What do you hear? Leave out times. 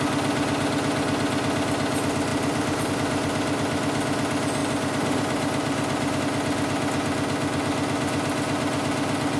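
ANP 25/70 automatic nail-making machine running steadily, drawing wire from the coil and heading and cutting nails in a fast, even clatter of rapid repeated strokes.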